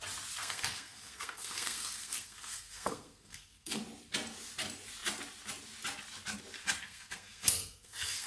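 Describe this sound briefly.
Large scissors cutting through paper pattern sheets in a long run of quick snips, pausing now and then.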